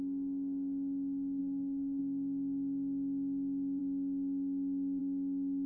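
EBows sustaining grand-piano strings in a steady drone: one strong held tone with a weaker, lower one beneath it, growing very slightly louder, with no new notes struck.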